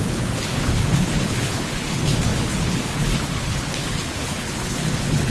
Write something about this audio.
Thunder during a tropical storm. Recorded in Kuala Lumpur, Malaysia, with a Zoom H6.